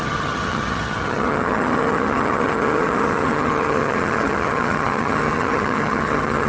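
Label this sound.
welding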